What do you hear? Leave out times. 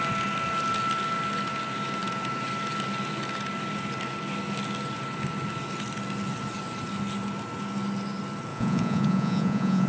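Märklin HO-scale electric model train running past: a steady high motor whine that slowly fades, over a continuous hum and fine rattle of the wheels on the track.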